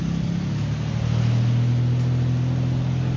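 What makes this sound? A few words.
car engine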